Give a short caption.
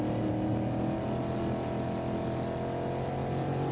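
Small-block V8 of a Small Block Supermodified race car at racing speed, heard from the cockpit.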